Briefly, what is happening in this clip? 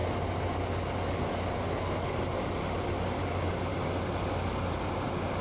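Steady low hum of a 1,000-ton Japan Coast Guard patrol vessel's diesel engines running, a constant drone with a few steady tones over it.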